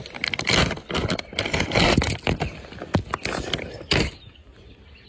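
Plastic bait packaging being handled close to the microphone: a quick run of crackles and scrapes that stops a little after three and a half seconds in.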